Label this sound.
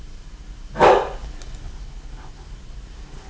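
animal call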